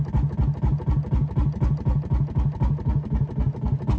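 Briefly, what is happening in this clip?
Old Fairbanks Morse stationary engine with large twin flywheels running steadily, with a quick, even beat.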